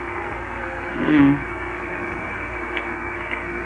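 Steady background hiss with a faint electrical hum, broken about a second in by one brief voiced murmur from a person.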